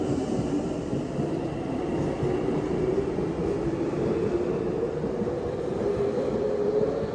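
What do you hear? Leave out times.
Electric commuter train pulling out of the station and running past, its motors whining higher and higher as it picks up speed, over the rumble of its wheels on the rails.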